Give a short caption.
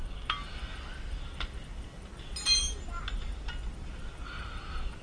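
Scattered metallic clicks and clinks of a wrench and hand tools working on rear suspension bolts.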